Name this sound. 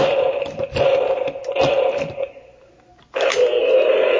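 toy dinosaur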